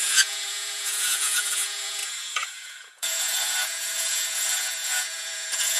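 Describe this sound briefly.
A HAIS wood lathe runs with a steady motor hum while a hand-held turning chisel scrapes and cuts a long, thin wooden spindle spinning between centres.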